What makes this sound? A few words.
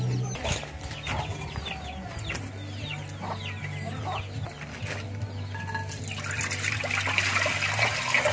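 pouring liquid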